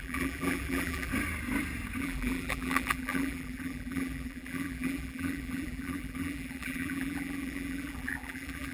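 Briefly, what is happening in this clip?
ATV engine revving up and down again and again as the quad is driven and slid around on snow, its pitch rising and falling with each throttle change.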